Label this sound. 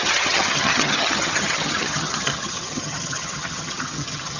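fountain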